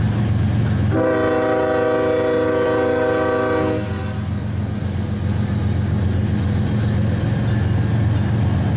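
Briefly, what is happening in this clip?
Air horn of an approaching GE ES44AC diesel locomotive sounding a chord of several tones in three blasts: a long one, a short one.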